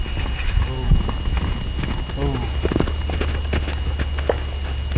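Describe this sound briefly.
Hoofbeats of a Paso Fino stallion moving loose on a sandy round-pen floor.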